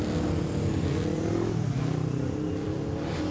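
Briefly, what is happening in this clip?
Several classic racing motorcycle engines running and being revved together while waiting to start.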